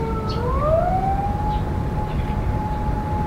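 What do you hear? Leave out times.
Emergency-vehicle siren wailing.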